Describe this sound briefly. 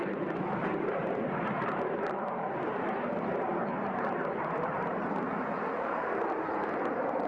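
Saab JAS 39 Gripen single-engine fighter flying aerobatics overhead: a loud, steady jet engine roar.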